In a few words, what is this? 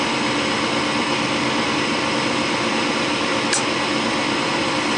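furnace inducer motor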